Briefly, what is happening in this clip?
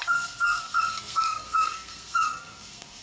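A dog yipping.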